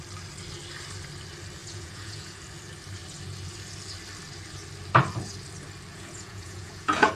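Sliced onions sizzling in hot oil in an aluminium pot, a steady frying hiss. Two sharp knocks near the end, about two seconds apart.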